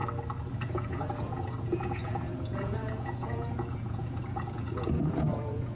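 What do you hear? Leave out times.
Kitchen tap running into a sink, with water splashing.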